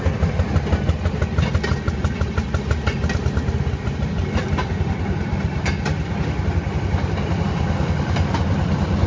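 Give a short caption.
Fairmont M19 railroad speeder running steadily down the track at speed, its engine firing in a fast, even beat, heard from inside the cab, with occasional sharp clicks from the wheels on the rails.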